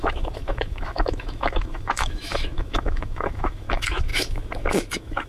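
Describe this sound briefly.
Close-miked eating: a person biting and chewing food, a steady run of short wet mouth clicks and smacks.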